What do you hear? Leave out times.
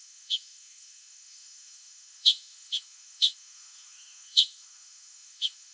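Chalk-browed mockingbird calling.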